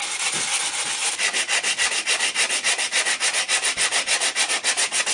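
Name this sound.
sandpaper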